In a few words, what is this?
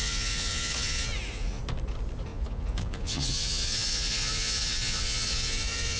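electric screwdriver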